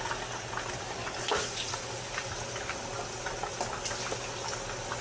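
Raw meat frying in hot palm oil in a pot: a steady sizzle, with a few sharp pops, the loudest about one and a half seconds in.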